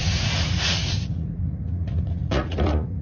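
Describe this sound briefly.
Glass clinks and knocks from a large glass canister jar.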